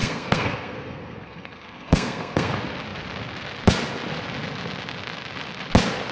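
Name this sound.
fireworks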